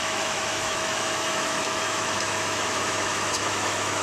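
A vehicle engine running steadily, with a constant low hum and a steady mid-pitched tone under an even hiss.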